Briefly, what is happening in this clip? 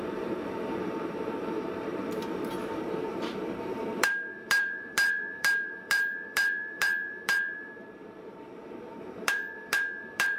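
Blacksmith's hand hammer striking red-hot spring steel on an anvil to forge a woodworking chisel.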